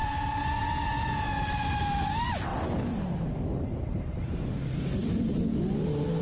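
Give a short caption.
FPV drone's motors whining at a steady high pitch.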